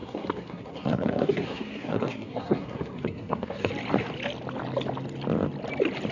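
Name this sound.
kayak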